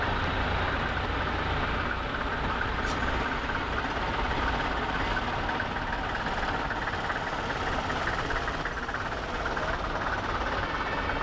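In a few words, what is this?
fire truck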